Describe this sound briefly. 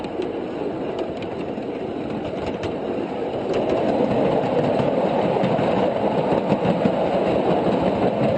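Ride-on miniature railway train running along its track.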